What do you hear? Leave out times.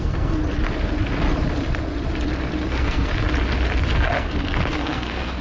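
Mountain bike riding over a gravelly dirt track: tyres rolling and crunching on loose stones with scattered small clicks and knocks, under a heavy wind rumble on the microphone.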